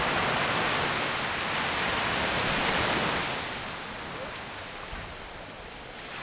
mar llafranc mid perspective